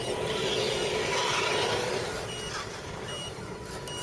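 Electric motors and tyres of RC scale 4x4 crawlers working over a dirt trail, a steady mechanical noise that swells briefly about a second in. A short high beep recurs about once a second through it.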